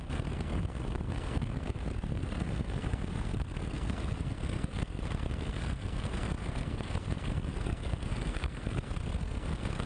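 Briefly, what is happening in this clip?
Steady wind rumble on the microphone and road noise from a Honda CB500X motorcycle riding at speed, with the engine running underneath.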